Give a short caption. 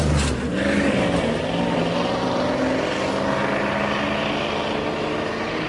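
School bus engine, heard from outside.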